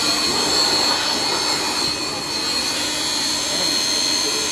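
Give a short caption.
Handheld electric air blower running steadily with a high whine, blowing loose sand out of a sand casting mould.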